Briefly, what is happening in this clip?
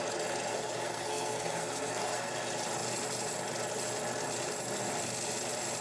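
Benchtop drill press running steadily as its quarter-inch bit drills a row of holes through thin-wall SDR-21 PVC pipe.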